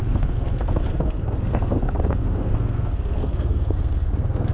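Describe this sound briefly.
Small motor scooter's engine running as it is ridden over a rough dirt track, its low drone easing off and picking up again with the throttle, with frequent knocks and rattles from the bumps.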